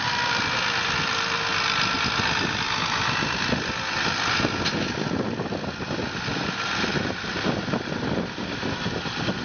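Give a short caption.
Ford 7840 tractor's six-cylinder turbo diesel engine running steadily while pulling a plough through stubble.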